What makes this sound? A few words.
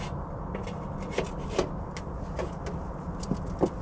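hand tools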